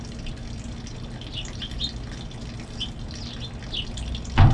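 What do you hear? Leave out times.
A flock of finches chirping, many short high calls overlapping throughout, over a steady low rumble. Several low thumps break in.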